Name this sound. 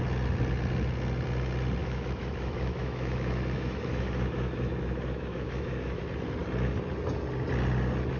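tractor engine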